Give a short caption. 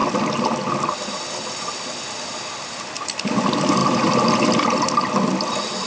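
Scuba diver's breathing heard through the water at the camera.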